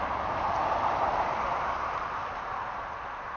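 A passing road vehicle: a steady rush of tyre and road noise that swells to a peak about a second in, then slowly fades away.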